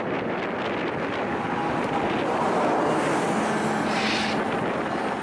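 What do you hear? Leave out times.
Geese honking over the steady running noise of a diesel-hauled freight train rolling slowly past.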